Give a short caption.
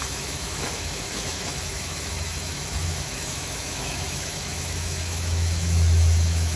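Kitchen faucet running steadily into a stainless steel sink, a constant hiss of water.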